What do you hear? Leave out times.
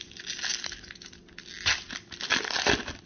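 Foil wrapper of a Pokémon trading-card booster pack crinkling and tearing as it is handled.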